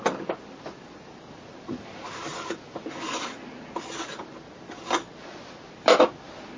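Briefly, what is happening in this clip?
Handling noises from a camera lens on a metal collimating jig.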